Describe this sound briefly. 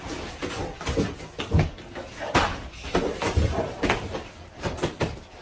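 A string of knocks, thumps and scuffling as people bump against and grapple over cardboard box panels.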